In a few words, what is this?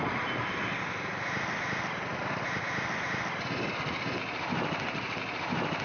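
motorcycle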